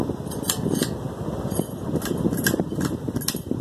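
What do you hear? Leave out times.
Early-1980s 52-inch Hunter Reverse-Aire ceiling fan running, a steady low fluttering whir of the motor and blades moving air.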